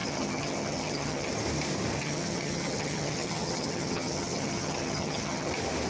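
Carnival ride's train of cars running fast round its circular track: a steady, loud rumbling rattle, with a few sharp clicks near the start and about three and a half and five and a half seconds in.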